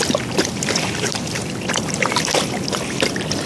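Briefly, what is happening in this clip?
Small river waves lapping and sloshing at the shoreline.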